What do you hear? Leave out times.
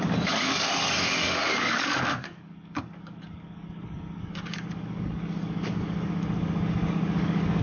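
Power drill-driver driving self-drilling screws into a bus's sheet-metal panel through an extension bit.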